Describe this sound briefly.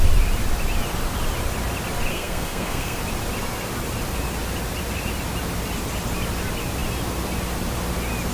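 Outdoor birdsong: many short chirps and calls from several birds.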